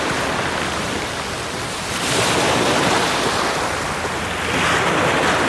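Waves washing onto the beach, surging twice: about two and a half seconds in and again about five seconds in.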